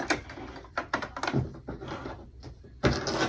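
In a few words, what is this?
sewing machine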